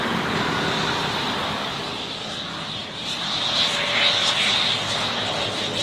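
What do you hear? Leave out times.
Twin GE CF34 turbofan engines of a Comac ARJ21-700 jet rolling out after landing on a wet runway.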